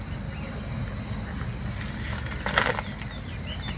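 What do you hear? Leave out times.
Outdoor ambience.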